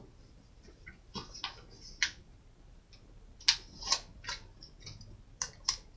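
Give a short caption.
Scattered light clicks and taps, about a dozen in irregular clusters, from hands handling plastic toy-stadium parts and a sticker sheet.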